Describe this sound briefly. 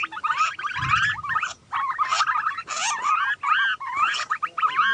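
A flock of small birds chirping and twittering, many short squeaky calls overlapping without a break.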